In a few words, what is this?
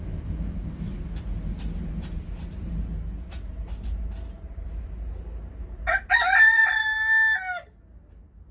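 rooster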